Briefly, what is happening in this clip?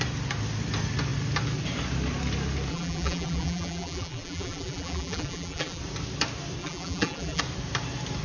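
Taro omelette frying and sizzling in a large wok while two metal spatulas stir and turn it.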